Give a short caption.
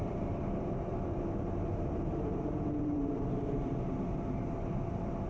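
Running sound of a 201 series electric train's motor car with thyristor chopper control, heard on board.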